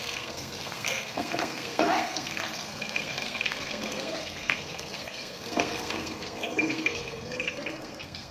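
Chicken pieces frying in hot oil in a pan: a steady sizzle, with a few short scrapes and taps as a slotted metal spatula lifts the pieces out.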